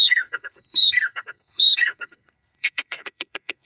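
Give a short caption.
Grey francolin (teetar) calling.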